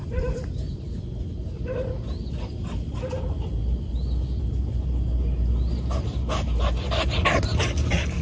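Dogs panting as they come up to the fence, the panting growing louder and closer over the last few seconds. In the first few seconds faint short calls repeat about once a second over a low rumble.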